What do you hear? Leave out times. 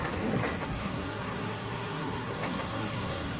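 Caterpillar excavator's diesel engine running steadily while it lowers a 42-inch HDPE liner pipe into a corrugated metal culvert.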